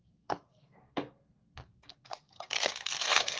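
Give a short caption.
Trading cards being handled, with scattered light clicks and snaps.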